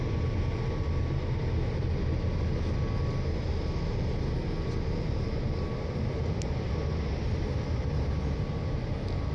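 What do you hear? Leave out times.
A cargo tricycle's 200cc air-cooled single-cylinder engine running steadily: a low, even rumble with a faint steady whine above it.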